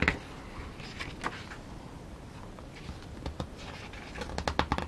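Pages of a paper photobook being handled and turned: faint rustles and small ticks of paper, with a quick cluster of them near the end.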